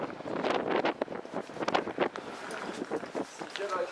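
Gusty wind buffeting the camera microphone, with voices of people in the street.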